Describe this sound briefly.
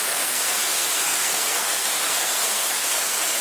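Steady rushing water, as from a waterfall, a loud even hiss without any rhythm.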